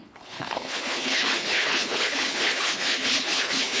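Hand sanding of a fibreglass repair on a boat hull: sandpaper rubbing in quick, even back-and-forth strokes, fairing the cured layup smooth before the next layer goes on. It starts about half a second in, after a short knock.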